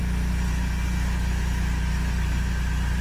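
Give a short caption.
Band sawmill running with a steady low engine-like note.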